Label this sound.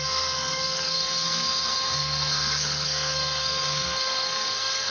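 rotary tool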